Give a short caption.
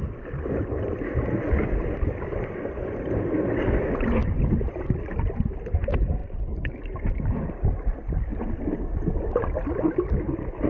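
Muffled churning and gurgling of water heard by a submerged camera, surging and easing irregularly as it moves through the water.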